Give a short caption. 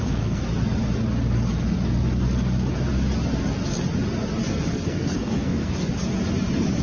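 Steady low rumbling background noise, even throughout, with no distinct calls or knocks standing out.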